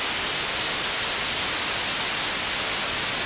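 Steady hiss of analogue TV static, the white-noise snow of an untuned television, used as a transition effect. A faint low hum comes in under it near the end.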